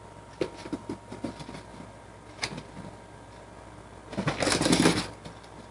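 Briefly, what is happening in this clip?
Pets scampering while they play: scattered light taps of paws and claws on a hardwood floor.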